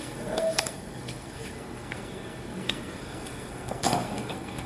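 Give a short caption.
Ray-Ban sunglasses case and paper leaflet being handled.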